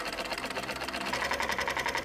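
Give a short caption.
A homemade paper-clip solenoid engine running: a fast, even mechanical clatter as the solenoid drives its wire crank and flywheel round. The clatter gets louder and quieter in steps a few times.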